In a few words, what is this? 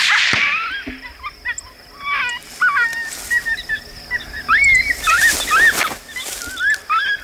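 rifle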